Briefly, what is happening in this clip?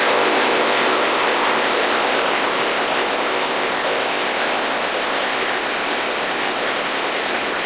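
Creek waterfall and rapids in flood, swollen by heavy overnight rain: a loud, steady rush of white water.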